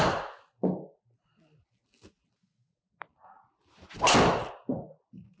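Two Tour Edge C521 driver shots: each a sharp crack of the clubface striking the golf ball, followed about a second later by a duller thud as the ball hits the simulator's impact screen.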